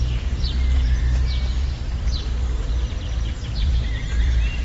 sunday morning village ambience, it has rained
(Sony PCM D50, DPA4060)
Beselich, Germany